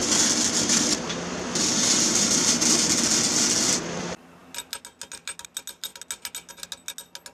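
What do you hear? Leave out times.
Metalwork as a bracket is welded onto a tractor running board: several loud stretches of hissing, crackling noise, broken up by quieter gaps and sudden cuts.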